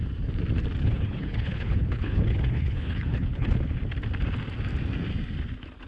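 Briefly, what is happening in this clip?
Wind buffeting the microphone on a mountain bike speeding down a dirt singletrack, with the Pipedream Moxie hardtail's tyres hissing over the dirt and small rattles and clicks from the bike over the bumps.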